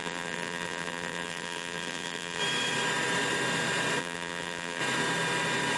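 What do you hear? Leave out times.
Felder FB 510 bandsaw running with a steady whine made of several held tones.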